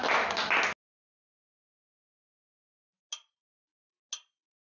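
A group of people clapping, cutting off suddenly about a second in. After a silence, two short sharp ticks a second apart near the end, the start of a steady once-a-second ticking.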